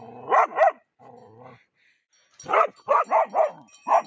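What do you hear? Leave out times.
German Shepherd barking angrily while chasing bulls off a field.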